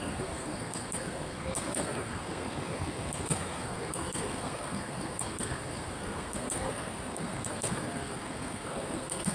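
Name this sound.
computer mouse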